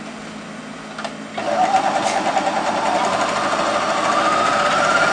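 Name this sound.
sewing machine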